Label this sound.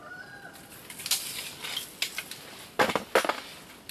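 wood boards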